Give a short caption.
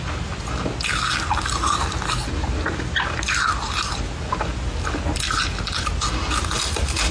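Close-miked biting and chewing of a block of foam ice: crisp crunches come in irregular clusters.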